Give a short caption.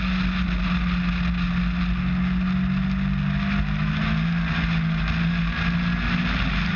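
Caterham R300 Superlight's four-cylinder engine at race speed, heard from on board, its revs climbing and dropping again and again through gear changes and corners. A steady hiss of wind and spray from the soaking wet track runs underneath.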